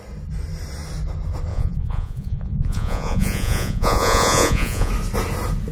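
A person breathing heavily with gasps, shaken by a glass that has just shattered: a long breath about halfway through and a sharp gasp near the end, over a steady low rumble.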